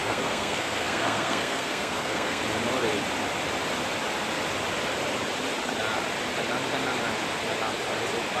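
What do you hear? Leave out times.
Heavy rain falling hard onto corrugated metal roofs, a dense, even hiss that holds steady throughout.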